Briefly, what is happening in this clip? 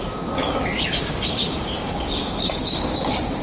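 Woodland ambience.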